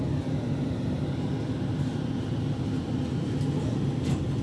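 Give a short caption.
Running noise inside a Škoda 15T low-floor tram under way: a steady low rumble with faint whines gliding up and down in pitch.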